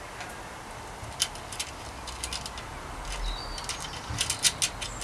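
Light, irregular clicks and ticks of a metal mudguard stay and its clip being handled and pushed together by hand, in small clusters.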